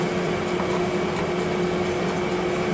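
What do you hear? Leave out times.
Steady room hum from an electrical appliance, with a faint constant high whine on top.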